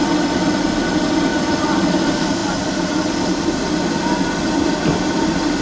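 Steam hissing steadily from a standing LMS Ivatt Class 2MT 2-6-0 steam locomotive, a constant even rush with a few faint whining tones in it.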